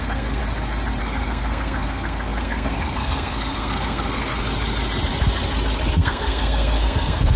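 Range Rover engine idling steadily, freshly restarted after a spark plug change, with a few short knocks about two thirds of the way in.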